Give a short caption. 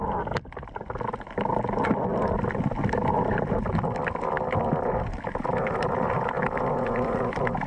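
Muffled underwater sound picked up by a camera below the surface.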